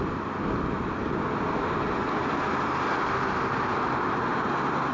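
Honda Dio scooter running in slow traffic, heard as a steady rush of wind and road noise over the small engine. The noise grows a little louder about halfway in as the scooter enters a covered road tunnel.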